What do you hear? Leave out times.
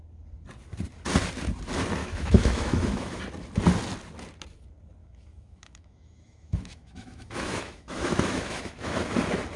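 Hands unpacking a cardboard shipping carton: plastic packaging crinkling and rustling with cardboard scraping, in three stretches, with a few thuds. A boxed battery in a plastic blister pack is lifted out and set down.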